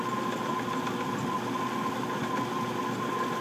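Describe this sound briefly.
Small metal lathe running steadily while a taper cut is fed along a spoon bit with the compound slide, mixed with a shop fan.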